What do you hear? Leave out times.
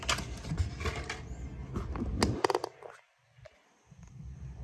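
Crackling and clicking of a plastic blister pack being handled and pulled open to free a die-cast toy car.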